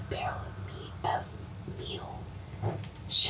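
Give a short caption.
Close-miked whispered reading aloud: a voice whispering phrase by phrase with crisp hissing s sounds and short pauses, over a faint steady low hum.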